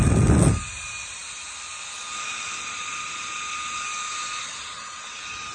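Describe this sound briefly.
HP BladeCenter c7000 server fan running at high speed as a handheld blower: a steady high whine over rushing air.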